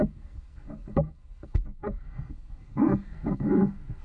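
A toddler making loud short vocal noises in bursts, the longest near the end, with a sharp knock on a cardboard box partway through.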